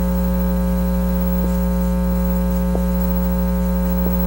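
Steady electrical mains hum on the recording, with three faint ticks.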